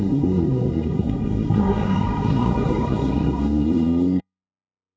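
Motorcycle engine running under the rider, its revs dropping and then climbing again, with a vehicle horn sounding steadily for about two seconds from about two seconds in. All sound cuts off suddenly near the end.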